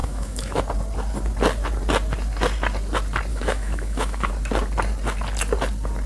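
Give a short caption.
Close-miked chewing of a mouthful of chow mein noodles with shredded cabbage.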